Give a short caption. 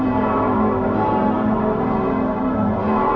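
Several church bells pealing together, their overlapping ringing tones running on without a break.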